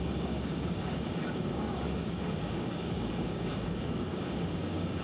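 Steady road and engine noise heard from inside the cabin of a moving car, a continuous low rumble.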